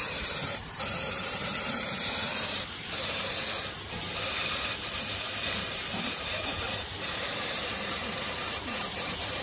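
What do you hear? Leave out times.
Loud, steady hissing noise with a few brief dips.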